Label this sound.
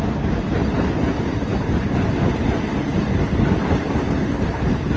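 subway train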